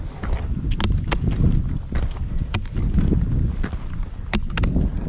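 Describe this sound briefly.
Rollerski wheels rolling on asphalt with a steady low rumble, and the ski poles' tips striking the tarmac in sharp clicks.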